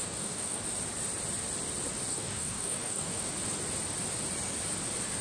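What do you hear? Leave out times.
A steady, high-pitched chorus of insects trilling without a break.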